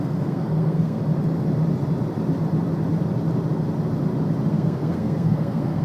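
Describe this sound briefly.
Steady low-pitched cabin noise of an airliner in cruising flight: engine and airflow rumble with no breaks.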